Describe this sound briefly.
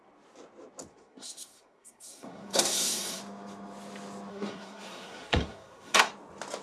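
Light taps of a perforated baking mat being handled.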